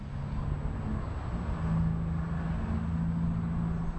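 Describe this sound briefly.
Knocks and wind rumble on the microphone.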